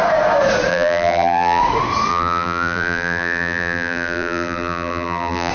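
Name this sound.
siren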